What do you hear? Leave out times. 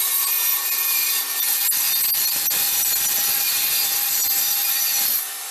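Table saw ripping 18 mm (3/4 inch) WBP plywood.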